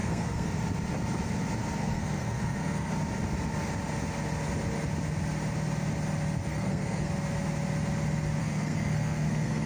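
Speedboat engine running steadily under load while it tows a parasail, a constant low drone with the rushing wash of the churning wake.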